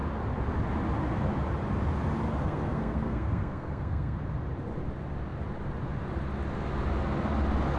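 Busy street traffic, with cars and a motorbike passing, recorded through a furry Cinela microphone windshield and mixed with low wind rumble from a 9 m/s wind test; the traffic mostly masks the wind noise. Just before the end the street sound cuts off, leaving only the low wind rumble.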